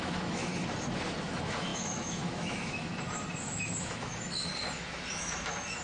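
Street tram running on its rails, heard from inside the car: a steady low rumble of motor and wheels, with occasional sharp clicks over the track and brief high wheel squeals. The sound fades away near the end.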